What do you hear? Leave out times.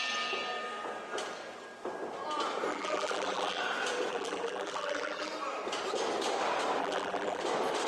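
Wrestling crowd noise echoing in a gymnasium hall.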